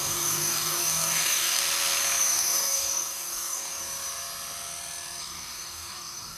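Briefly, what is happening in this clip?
T-REX HK450 electric RC helicopter hovering: the steady high whine of its Turnigy 2836 brushless motor and gear drive with the spinning rotor.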